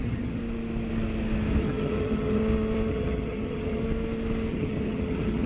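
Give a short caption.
Motorcycle engine running steadily at cruising speed, heard from on the bike with wind noise.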